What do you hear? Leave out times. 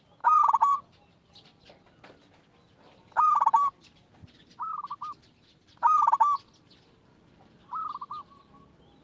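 Zebra dove (perkutut) cooing.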